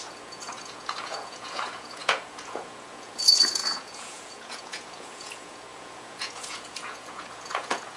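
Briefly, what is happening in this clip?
Pug puppy eating from a stainless steel food bowl: irregular crunches and clicks of chewing and of food knocking the bowl.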